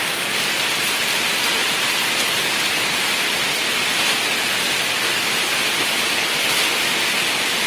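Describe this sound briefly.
Steady hiss.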